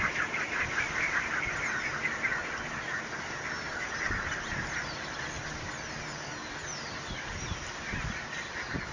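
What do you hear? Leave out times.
Gusty wind buffeting the microphone near a small wind turbine spinning.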